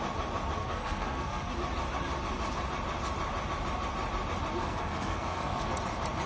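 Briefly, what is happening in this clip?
Steady shop background hum, with a few faint clicks of plastic hangers as clothes on a rack are pushed along by hand.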